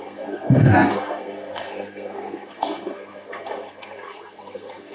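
Computer mouse clicking a few times, sharp and faint, as an on-screen object is dragged in a CAD program, with a brief soft noise about a second in.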